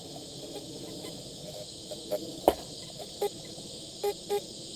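Fisher F75 metal detector giving short beeps, about five, mostly in the second half, as its coil sweeps over grass and picks up targets in the ground. A single sharp click about halfway through is the loudest sound, over a steady high hiss.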